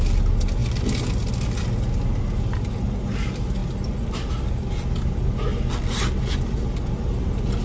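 Car engine idling, heard from inside the cabin as a steady low hum, with a few short, faint clicks and rustles.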